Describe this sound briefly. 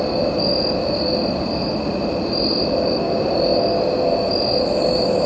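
Evening chorus of crickets and other insects.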